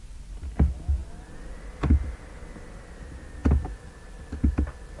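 Computer mouse clicking, about half a dozen sharp single clicks at irregular intervals, with a faint steady high tone underneath.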